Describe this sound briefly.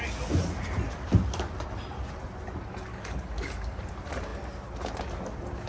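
A clear plastic fish bag crinkling and water sloshing as a koi in its bag is lowered into a pond.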